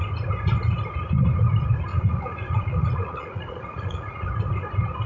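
Low, uneven background rumble under a faint steady hum, with a few soft clicks.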